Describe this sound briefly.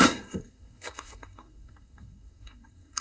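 Handling noises of a teardown: small metal screwdriver bits clicking and rattling as they are picked from a plastic bit case and fitted to a precision driver, and a phone being handled, with scattered sharp clicks and a few louder knocks and rustles.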